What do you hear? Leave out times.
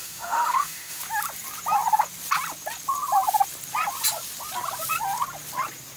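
A flock of Bronze Orlopp turkeys calling: hens chirping continuously in many short, overlapping calls, with a few sharp clicks.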